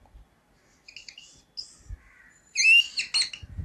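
Whiteboard marker squeaking against the board as it writes in short strokes. The squeaks are high-pitched and short, with the loudest cluster about three seconds in.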